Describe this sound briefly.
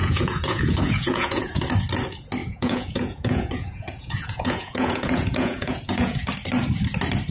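Metal spoon stirring a watery glue slime mixture in a stainless steel bowl.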